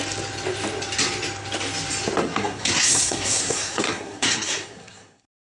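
Glass perfume bottles clinking and knocking as they are handled on a screen-printing table, over a steady low hum, with several sharp clinks in the second half. The sound cuts off abruptly about five seconds in.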